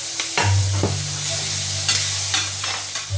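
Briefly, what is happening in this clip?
Fish and ginger strips sizzling in a hot stainless steel frying pan as they are stirred, the utensil clicking against the pan several times.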